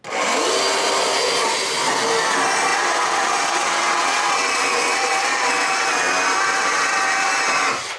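Bosch EasyCut 12 cordless NanoBlade saw cutting through a wooden roof batten. It starts under half a second in, runs steadily for about seven and a half seconds and then stops, followed by a few short knocks.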